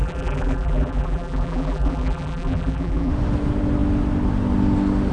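Car driving slowly through town: steady engine and tyre noise on the road, with a low steady hum joining about two and a half seconds in.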